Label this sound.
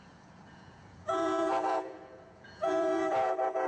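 train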